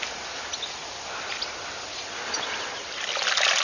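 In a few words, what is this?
water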